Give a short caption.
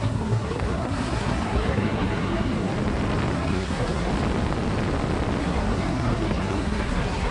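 Multirotor drone's electric motors and propellers humming steadily, picked up by the camera on the drone itself, with wind buffeting the microphone.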